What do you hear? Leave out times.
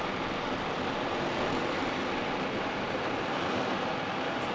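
RS-25 rocket engine, the former Space Shuttle Main Engine, firing on a test stand: a loud, steady, unbroken noise of exhaust.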